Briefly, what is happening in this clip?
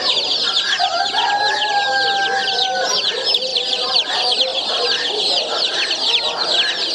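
A crowd of baby chicks in wire cages peeping all at once: a dense, unbroken chorus of short, high-pitched falling peeps, with fainter lower calls scattered underneath.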